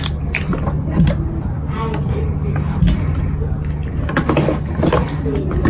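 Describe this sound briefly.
Irregular light clicks and taps, a dozen or so scattered unevenly, as of small objects handled on a tabletop, over a steady low hum.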